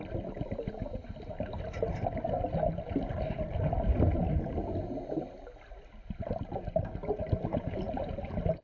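Recorded underwater: crackling, bubbling water noise from scuba divers' exhaled bubbles. It drops suddenly to a quieter hiss about a second before the end.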